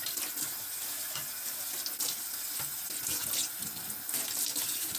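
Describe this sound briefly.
Kitchen tap running into a stainless-steel sink as green onions are rinsed under the stream.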